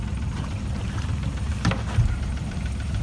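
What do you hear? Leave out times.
Boat engine idling with a steady low rumble.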